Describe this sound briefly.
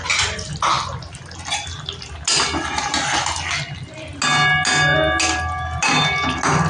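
A metal spoon scraping and tapping inside a metal tea strainer and against the rim of a metal kadai, pressing mustard paste through the mesh, with many sharp clinks that ring briefly.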